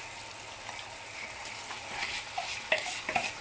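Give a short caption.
Roasted semolina being pushed off a plastic plate with a wooden spatula into boiling water in a pan: a faint steady bubbling hiss.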